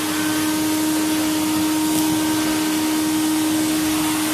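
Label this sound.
vacuum cleaner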